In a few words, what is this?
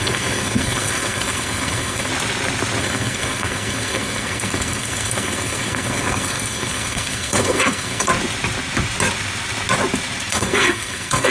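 frying pan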